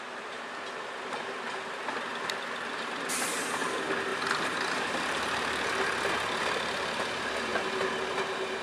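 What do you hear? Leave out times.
Class 108 two-car diesel multiple unit passing, its underfloor diesel engines running and its wheels clicking over the rail joints. It grows louder as it approaches, and a steady whine joins as it draws level.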